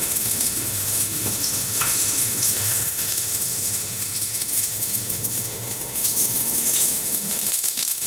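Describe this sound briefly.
Bay leaves and green chillies sizzling and crackling in hot oil in a kadai, stirred with a metal spatula.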